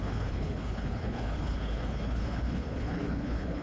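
Steady low rumble of an idling truck diesel engine.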